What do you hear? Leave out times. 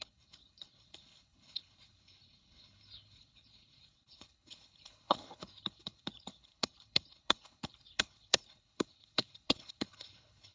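Wooden rolling pin rolling out bread dough on a floured wooden board, giving many sharp wooden clicks and knocks in irregular runs with short pauses.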